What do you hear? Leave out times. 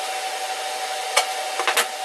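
Cordless drill boring into a raw carrot.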